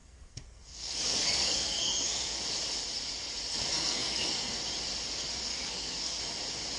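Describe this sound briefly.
A punctured lithium-polymer (LiPo) battery cell venting in thermal runaway.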